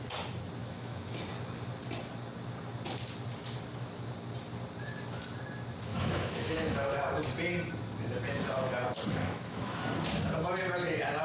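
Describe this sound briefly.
Mahjong tiles clicking and clacking irregularly as players draw and discard them on the table, with a few sharp louder clacks. Voices murmur in between.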